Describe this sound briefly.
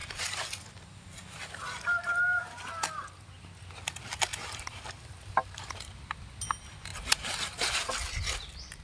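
A dull curved knife hacking and pressing through a chicken carcass on a bed of leaves, giving scattered sharp clicks and cracks.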